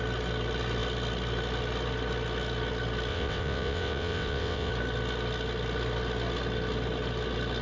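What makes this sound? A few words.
drilling rig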